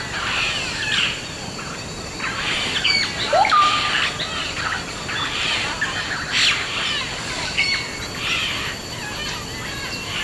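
Rainforest ambience of many short bird chirps and whistles, one call rising and then holding as a whistle about three and a half seconds in, over a steady thin high-pitched insect tone.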